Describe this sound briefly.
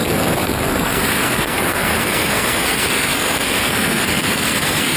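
Steady wind rushing over a wrist-mounted camera's microphone during a tandem parachute descent under an open canopy.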